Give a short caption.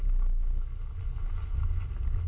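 Audi A3 driving, heard from a camera mounted on the outside of the car beside the front wheel.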